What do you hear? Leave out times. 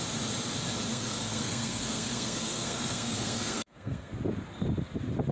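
Steady, loud mechanical roar with a constant hum, the running noise of industrial plant machinery around the large ducting.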